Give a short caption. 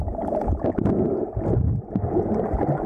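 Muffled, steady rushing and gurgling of water, heard with the camera underwater, with no distinct events.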